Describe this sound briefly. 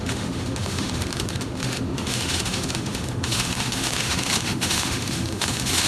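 Sheet of bakery paper rustling and crinkling as a round bread loaf is wrapped in it and the ends twisted shut, over a steady background hum.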